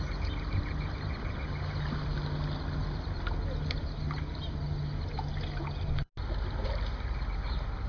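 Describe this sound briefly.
Canoe paddle dipping and pulling through calm water, with small splashes and drips off the blade over a steady low background rumble.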